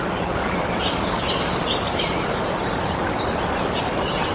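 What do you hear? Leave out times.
Outdoor treetop ambience.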